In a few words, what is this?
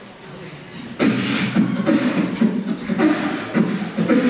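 beatboxing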